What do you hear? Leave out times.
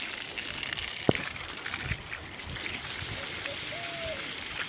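Clear plastic sheeting over a vegetable bed rustling and crinkling as it is handled, over a steady high hiss.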